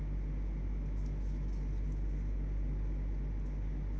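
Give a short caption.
Steady low background hum, with faint rustles and crinkles of a paper strip being folded by hand.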